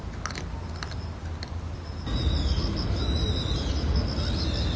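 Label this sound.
insect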